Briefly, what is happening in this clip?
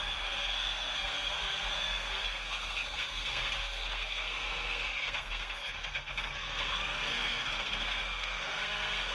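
Alumicraft Class 10 off-road race buggy's engine running hard at speed over sand. Its pitch holds steady.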